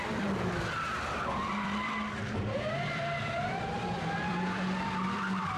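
Rally car driven hard on a stage, its engine running under load while the tyres squeal and skid; one pitch rises slowly and then drops near the end.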